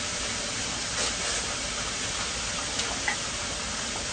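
Seasoned ground beef sizzling steadily in a skillet, with a couple of light clicks of a spatula against the pan about three seconds in.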